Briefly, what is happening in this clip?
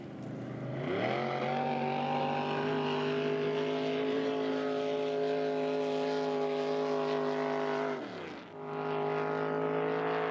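Supercharged V8 of a blown flat-bottom drag boat running through open headers.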